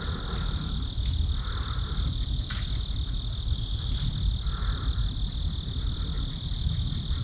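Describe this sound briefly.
An insect trilling steadily at a high pitch.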